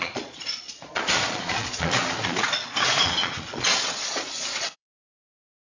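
Repeated crashes and breaking glass as objects are smashed around a room, with bottles clinking. It cuts off abruptly about four and a half seconds in.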